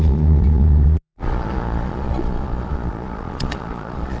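Steady outdoor background noise: a heavy low rumble that cuts out in a sudden brief dropout about a second in, then a lighter steady hiss with a faint high hum and a few small clicks.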